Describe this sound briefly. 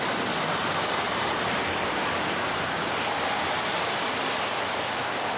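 Lionel O gauge model train running on its three-rail metal track: a steady whir of wheels and electric motor.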